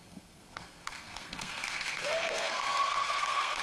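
Audience applause: a few scattered claps about a second in that quickly build into a steady round of clapping, with voices calling out from the crowd in the second half.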